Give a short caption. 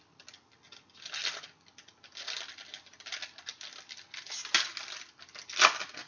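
Trading card packs and box being opened and handled: irregular tearing and crinkling of wrappers, with clicks and rustles of cards being shuffled and set down.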